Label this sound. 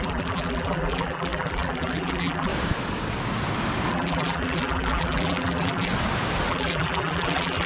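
creek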